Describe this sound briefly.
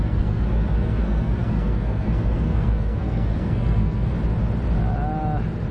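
Steady running rumble of a Carrier rooftop air-conditioning unit under load, with wind noise on the microphone.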